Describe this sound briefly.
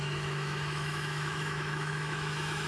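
Modified John Deere tractor's diesel engine running flat out, pulling a weight-transfer sled in a steady loud drone.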